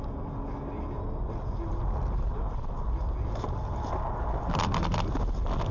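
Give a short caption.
Car heard through a dashcam: a loud, steady low rumble of engine and road.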